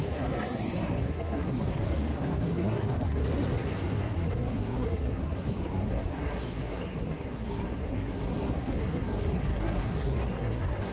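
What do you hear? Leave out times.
Freight train of double-stack intermodal cars rolling past close by: a steady rumble of steel wheels on the rails, with clacking and some wheel squeal.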